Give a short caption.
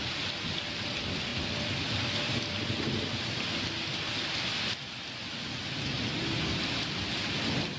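Steady heavy rain with thunder rumbling low underneath during a thunderstorm.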